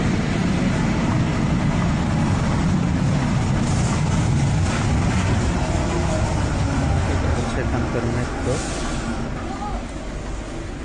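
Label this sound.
train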